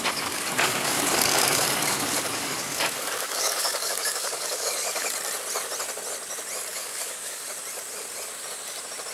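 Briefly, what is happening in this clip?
Tamiya Grasshopper RC buggy driving on loose gravel: its brushed electric motor and gears whine and its tyres hiss over the grit.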